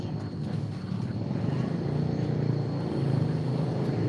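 A steady low engine drone that slowly grows louder.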